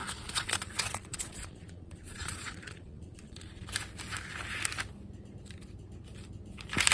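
Thin Bible pages rustling and crinkling as they are leafed through and turned by hand, in several short bursts, the loudest near the end.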